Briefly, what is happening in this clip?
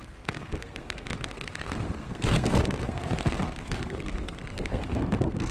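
Wind buffeting the microphone of a camera riding along a paved sidewalk, mixed with rumbling, crackling vibration noise.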